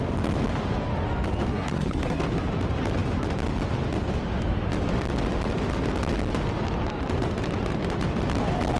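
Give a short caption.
Fireworks finale: a dense, unbroken barrage of aerial shell bursts and crackle, loud throughout.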